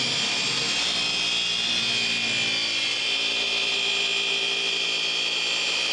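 Random orbital polisher running steadily with a high-pitched motor whine as its pad is worked across car paint.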